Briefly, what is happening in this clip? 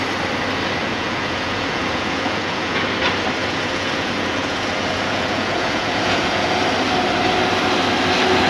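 Diesel engines of Hino Dutro dump trucks running.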